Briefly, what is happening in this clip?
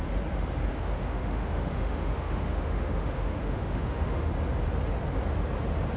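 Steady low rumble of the Trillium-class lake freighter Thunder Bay passing close by in the canal.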